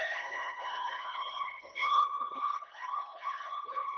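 Several women screaming with excitement: loud, long, high-pitched held shrieks, with a sharper peak about two seconds in.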